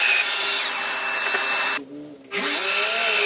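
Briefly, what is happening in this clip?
Festool Domino joiner with dust extraction plunge-cutting mortises in spotted gum hardwood.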